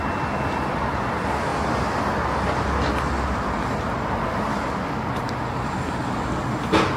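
DAF delivery lorry's diesel engine idling close by, a steady low rumble with street traffic noise. A single sharp clunk about six and a half seconds in.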